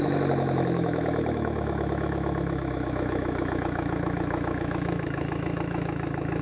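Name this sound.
car exhaust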